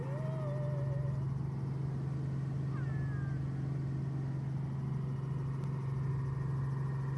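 Small helicopter's engine and rotor running with a loud, steady drone, heard from inside the cabin. A brief wavering high tone sounds near the start.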